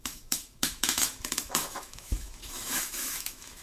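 Adhesive tape being peeled off the white wrapping of a rolled diamond-painting canvas, the wrapping crinkling as it is handled. A few sharp crackles come first, then a denser stretch of crinkling and rustling.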